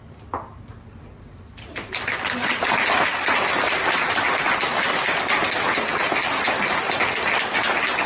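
A hall full of schoolchildren applauding, the dense clapping starting suddenly about one and a half seconds in after a quiet opening with a single knock.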